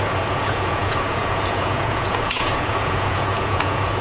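Soft wet squishing as dal and rice are mashed and mixed by hand on a steel plate, with scattered faint clicks and one sharper click about halfway through.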